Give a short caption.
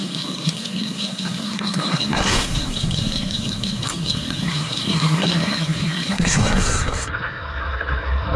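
Wetland ambience: a steady high-pitched trilling chorus of calling frogs and insects, with a low hum beneath.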